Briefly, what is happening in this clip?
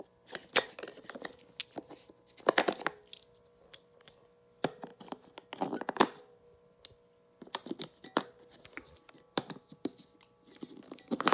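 Irregular clicks, knocks and scrapes of a plastic baby toy being handled at its battery compartment, fingers working the batteries, over a faint steady hum.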